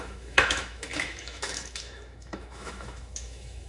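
A few light clicks and clinks, the sharpest about half a second in: a glass spice jar and measuring spoons being handled and the jar opened over a stainless steel mixing bowl.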